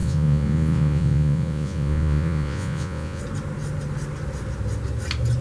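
Scissors snipping and rustling through layers of tulle, a few faint short snips mostly in the second half, over a steady low hum.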